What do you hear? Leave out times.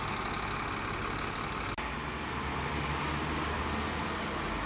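Double-decker diesel buses pulling away and passing close in street traffic: engine running under load, a rising whine as one moves off, and several short high squeaks.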